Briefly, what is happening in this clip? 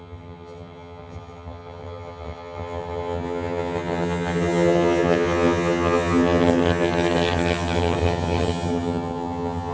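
Romanian 060-EA-type electric locomotive passing close by on the track.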